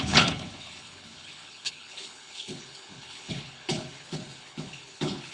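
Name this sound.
pestle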